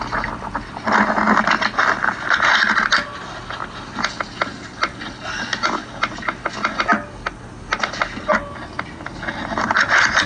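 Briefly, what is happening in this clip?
Clothing and gear scraping, rustling and knocking against rock as a person crawls through a tight cave squeeze: irregular scrapes with sharp clinks and taps.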